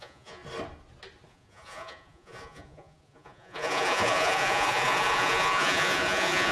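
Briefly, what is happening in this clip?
Corded reciprocating saw cutting through the car's exhaust pipe: a few knocks as it is set against the pipe.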